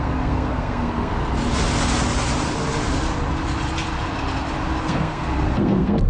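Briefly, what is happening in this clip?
Single-axle Mack sander truck's diesel engine running.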